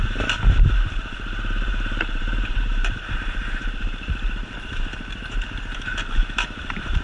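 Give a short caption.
Enduro motorcycle engine running steadily while the bike picks its way over a rocky trail, with scattered knocks, clatter and low thumps from the bike jolting over stones.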